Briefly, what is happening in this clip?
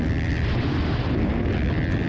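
Motocross bike engine at race pace, heard from a camera mounted on the bike or rider, the revs climbing and dropping again and again as the rider accelerates and backs off around the track.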